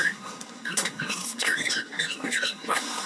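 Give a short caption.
Dishes and utensils clinking and knocking in a stainless steel sink under a running tap.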